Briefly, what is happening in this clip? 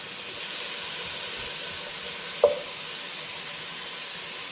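Diced carrots, red bell pepper and red onion sizzling steadily as they sauté in a stainless steel pot.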